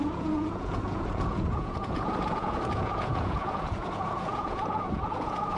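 Electric bike's rear hub motor whining under heavy load on a steep climb, a steady two-tone whine that grows stronger about two seconds in, over the rumble and crunch of tyres on a dirt trail.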